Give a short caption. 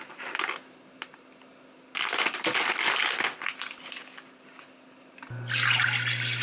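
Plastic instant-ramen pouch (Jangin Ramen) crinkling and rustling in hand, in two bouts.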